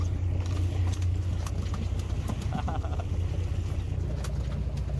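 Boat engine running steadily with a low drone, with scattered clicks and knocks over it.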